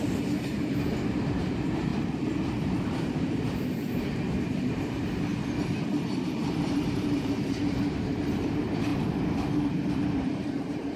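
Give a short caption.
A heritage train hauled by NSW 42 class diesel-electric locomotive 4204 approaches and passes close by. Its rumble builds.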